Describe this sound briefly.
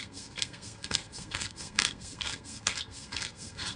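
Hands preparing food.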